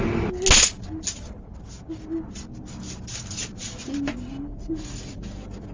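Dry firewood sticks clattering and crackling as they are handled and pushed into a mud hearth. There is one loud sharp crack about a second in, then scattered light clicks and snaps.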